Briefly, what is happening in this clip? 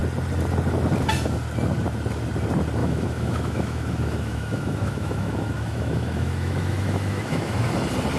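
Diesel engine of a loaded Mitsubishi Canter light truck working hard uphill: a steady low drone, with two brief sharp clicks along the way.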